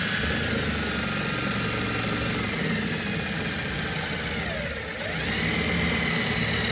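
DeWalt cordless drill running under load as it bores a pilot hole through the plastic speaker bracket and foam into the door's sheet metal. The motor whine dips briefly about four and a half seconds in, picks up again, and stops with a knock shortly before the end.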